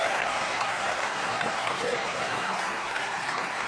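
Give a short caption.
Large crowd applauding steadily, a long, dense ovation with voices mixed in.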